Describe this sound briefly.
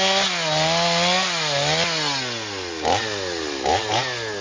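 Chainsaw running at high revs while cutting into a wooden log.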